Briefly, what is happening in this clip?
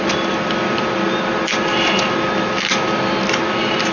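Scattered clicks and taps of plastic and metal as a laptop keyboard is worked out of its metal-backed top case.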